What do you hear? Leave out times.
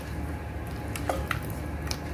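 Silicone spatula working soft cream cheese in a glass bowl: faint squelching with many small clicks, and a few sharper ticks, about three, spread through.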